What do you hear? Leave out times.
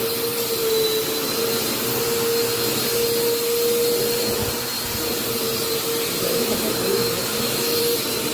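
Bissell PowerForce upright vacuum cleaner running steadily on carpet with a steady whine over its hiss, sounding really good now that its clog has been cleared.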